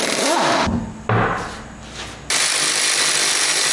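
Pneumatic impact wrench loosening the lug nuts on a front wheel. It fires in two short bursts about a second apart, then runs in one longer steady whirr that cuts off abruptly.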